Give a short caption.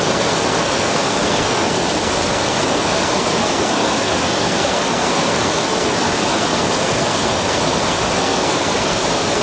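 Mountain stream water rushing steadily over a rocky bed, an even unbroken rush of water.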